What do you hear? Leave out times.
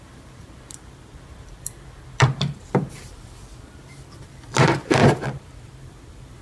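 Small steel milling-machine accessories being handled and set down on a tabletop.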